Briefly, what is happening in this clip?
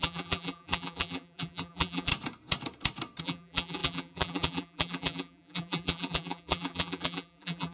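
Typing on a typewriter: rapid runs of sharp key strikes.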